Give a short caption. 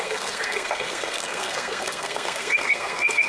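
Soup boiling in a pot, a steady bubbling hiss.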